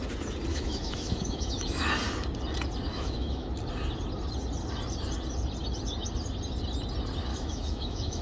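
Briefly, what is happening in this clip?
Small birds chirping continually over a steady low background rumble.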